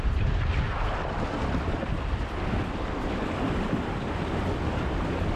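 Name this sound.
water splash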